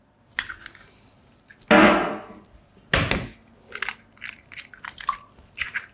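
Fresh eggs being cracked on a stainless steel mixing bowl: sharp knocks, the loudest about one and a half seconds in with a brief ring from the bowl, another about a second later, then a run of small crackling clicks as the shells are pulled apart.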